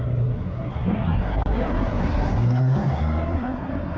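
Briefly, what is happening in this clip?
City street traffic at an intersection: car engines running with a steady low hum, and cars passing.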